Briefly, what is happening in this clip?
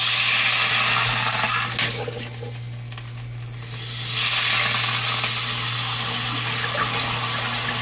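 Food sizzling in a hot frying pan.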